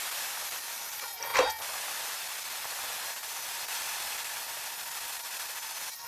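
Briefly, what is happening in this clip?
Small cordless angle grinder with a sanding disc running against a cast-iron brake caliper, stripping old paint and rust down to bare metal. It is a steady grinding hiss with a faint whine, broken by a few brief dips where the disc leaves the metal.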